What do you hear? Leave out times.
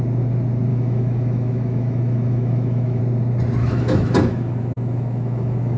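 Glass-front drinks vending machine humming steadily while its delivery lift carries a can of Coca-Cola.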